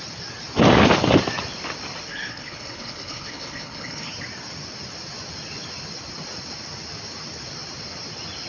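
Red junglefowl wing flurry: a sudden loud burst of flapping about half a second in, with two peaks over about half a second, as a second rooster joins the decoy. Insects drone steadily throughout.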